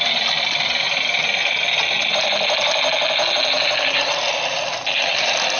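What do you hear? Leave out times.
Battery-operated toy tank's small electric motor and plastic gears buzzing and rattling as it drives and changes between tank and robot form.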